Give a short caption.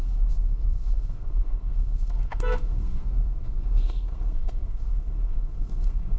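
Car driving along a rough, patched country road, with a steady low rumble of tyres and engine.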